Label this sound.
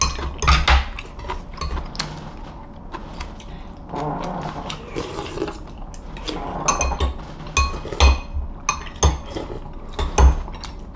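cutlery on bowl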